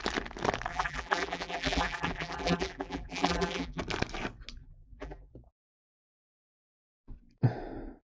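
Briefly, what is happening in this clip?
Foil wrapper of a trading card pack crinkling and crackling as it is torn open and pulled off the cards.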